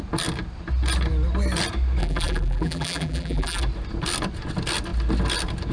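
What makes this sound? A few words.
ratchet wrench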